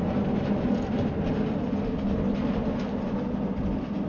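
Salt spreader's conveyor chain and spinner running together on a test, both working: a steady mechanical clatter over a low hum.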